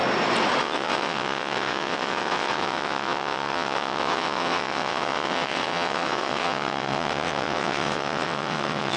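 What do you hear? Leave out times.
Steady noise of heavy diesel machinery working.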